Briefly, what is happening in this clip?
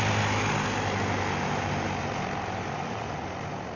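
Lockheed P-38 Lightning's twin Allison V-12 piston engines running steadily in flight, a propeller-plane drone that slowly fades.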